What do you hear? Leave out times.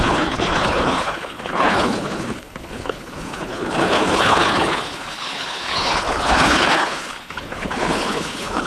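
Head alpine skis carving turns down a churned snowy piste.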